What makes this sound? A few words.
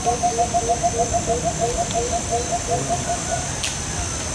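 animal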